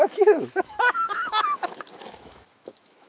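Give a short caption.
Men's voices outdoors, talking and laughing.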